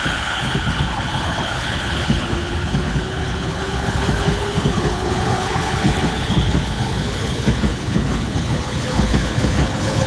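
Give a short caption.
JR East E231 series electric commuter train accelerating out of the station, its traction motors giving a whine that rises in pitch over a loud rumble of wheels. The wheels clatter over rail joints.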